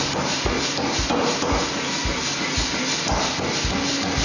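Power hammer running, its dies striking a glowing steel hammer head held in tongs in a steady rhythm of repeated blows over the continuous noise of the machine.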